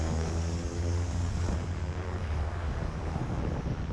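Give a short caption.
Drone motors and propellers running close to the camera, a steady hum with several pitches.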